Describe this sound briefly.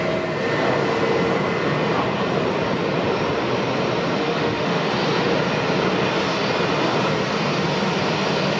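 Jet engines of taxiing Airbus A320-family airliners running at low taxi power: a steady rush with faint whining tones on top.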